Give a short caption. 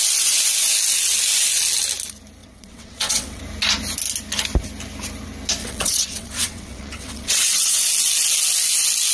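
Power ratchet with a half-inch socket running nuts off the mower's discharge-chute bolts, with a steady hiss.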